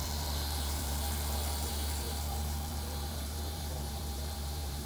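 Blender driven by a 1/4 horsepower three-phase AC induction motor on a variable-frequency drive, running steadily as it spins a glass jar of slush, with a low, even motor hum.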